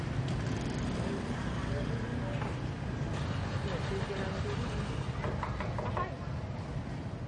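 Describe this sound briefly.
Busy street-market ambience: a steady low rumble of motorbike traffic under people talking nearby.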